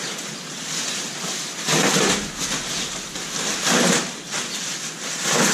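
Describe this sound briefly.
Plastic wrap and bubble wrap rustling and crinkling as it is handled and pulled off a kayak hull.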